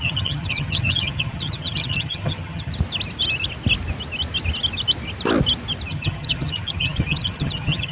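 Domestic chicks peeping continuously in short, high chirps, several a second, as a brood feeds, with faint soft taps of beaks pecking rice grains off the ground.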